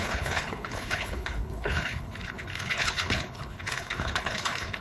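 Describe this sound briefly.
A dog eating its dinner from a bowl: a run of irregular small clicks, crunches and taps.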